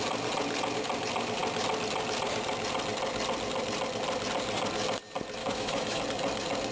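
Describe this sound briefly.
Tea-light-powered Meccano Stirling engine running.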